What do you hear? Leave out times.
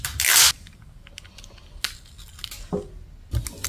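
Handling noise from fitting a CPU cooler's mounting brackets to a motherboard.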